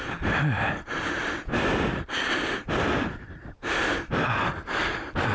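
A man breathing hard and fast, loud gasping breaths in and out about twice a second: he is out of breath from the exertion of wrestling a fallen dirt bike upright.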